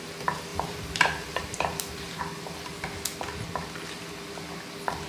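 Whole dried red chillies and panch phoron frying in hot mustard oil in a pan and being stirred with a wooden spatula: a soft sizzle with scattered light ticks.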